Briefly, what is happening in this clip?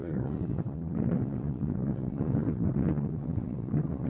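Hunting dog baying while trailing a rabbit, its voice rising and falling irregularly, mixed with wind buffeting the microphone.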